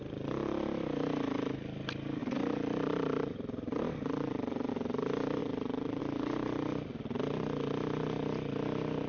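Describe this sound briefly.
Four-stroke single-cylinder dirt bike engine, heard from the rider's helmet, revving up and easing off again and again as the throttle is worked along a rough bush trail. A few sharp knocks from the bike over the rough ground come through at intervals.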